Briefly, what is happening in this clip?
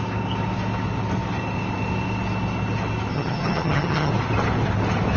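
Tracked hydraulic excavator's diesel engine running steadily with a low, even drone while it demolishes a building, with crunching and scraping of rubble several times.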